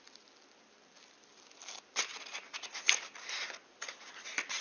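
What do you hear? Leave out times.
Crisp crackling and rustling as a crusty garlic cream-cheese bun is torn apart by hand.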